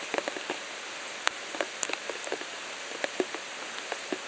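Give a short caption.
Rain falling: a steady hiss with many individual drops striking sharply at irregular moments.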